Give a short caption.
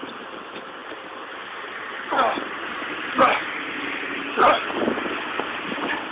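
Scattered indistinct shouts and calls from people's voices over a steady background hiss.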